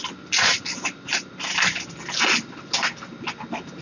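Foil-lined hockey card pack wrapper crinkling and tearing as it is ripped open by hand, a string of short crackly rustles.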